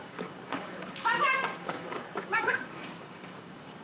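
Two short, high-pitched cries about a second apart, the second rising in pitch.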